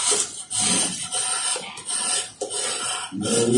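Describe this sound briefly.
Graphite pencil scratching on drawing paper in short repeated strokes while sketching and shading.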